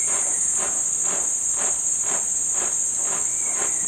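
A colony of warrior wasps (Synoeca) drumming in unison on their paper nest, a rhythmic rasping beat about twice a second. It is their warning display when the nest is threatened. A steady high-pitched whine runs behind it.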